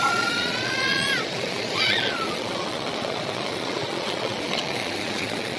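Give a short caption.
Water of a small forest waterfall rushing over rocks into a stream pool, a steady noise.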